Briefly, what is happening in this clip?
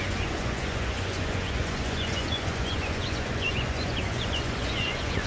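Steady rain falling, with small birds chirping throughout in quick clusters of high notes.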